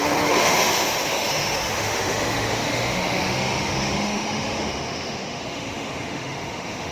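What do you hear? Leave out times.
Highway traffic passing close by one vehicle after another: the engines and tyres of trucks, cars and a motorcycle tricycle.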